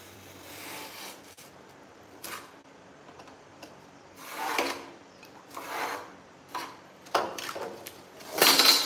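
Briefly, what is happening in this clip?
Cardboard sheets being handled, slid and scraped against each other and the floor.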